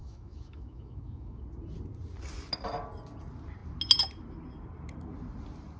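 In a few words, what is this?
plastic bag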